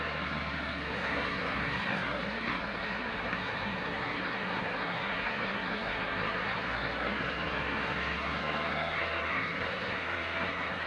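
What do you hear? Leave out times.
A Massey Ferguson MF 265 tractor's three-cylinder diesel engine runs hard under load, hauling a heavily loaded soil trolley through soft dirt. Its engine speed rises and falls several times as it strains.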